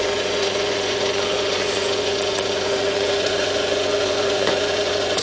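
Create RC5-3 antenna rotator's electric motor and gearbox running with a steady whine and hum. It is freshly overhauled and greased and turning smoothly, then cuts off suddenly about five seconds in.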